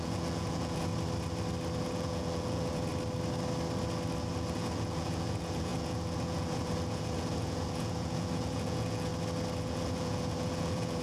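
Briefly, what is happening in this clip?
Cessna 150's Continental O-200 four-cylinder engine and propeller running at a steady speed, a constant drone with no change in pitch.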